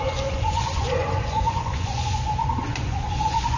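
Outdoor ambience with a low steady rumble and a bird's short pitched calls repeating throughout. A single sharp click comes about three seconds in.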